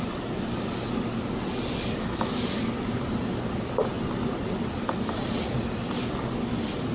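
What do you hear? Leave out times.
Safety razor scraping through lathered stubble in short strokes, each a brief crisp rasp. There are a few strokes.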